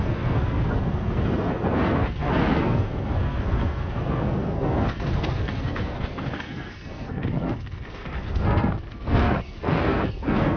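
Wind noise on the microphone of a camera on a mountain bike riding fast down a dirt singletrack, mixed with the noise of tyres on loose dirt and gravel and the rattle of the bike. The noise swells in several short surges near the end.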